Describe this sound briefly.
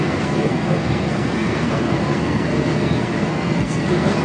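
Steady running noise of a moving regional train heard from inside the carriage: an even rumble and rattle with no clear rhythm.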